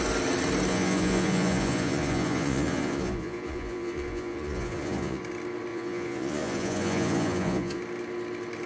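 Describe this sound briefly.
Wood lathe running with a steady hum while a turning tool cuts the inside of a spalted beech bowl, a continuous rough scraping noise.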